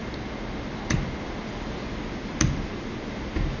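Two sharp clicks about a second and a half apart, then a fainter one near the end, over a steady low room hiss.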